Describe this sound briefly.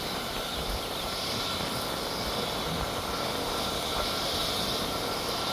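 Jet airliner's engines running at taxi power, a steady hum with a faint thin whine, mixed with wind noise buffeting the microphone.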